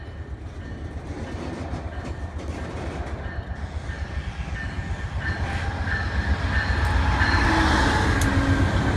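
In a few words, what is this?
passenger train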